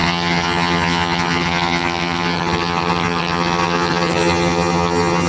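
Robotic lawn mower's 13-horsepower Tosaka gasoline engine running loud and steady as the mower drives through tall grass.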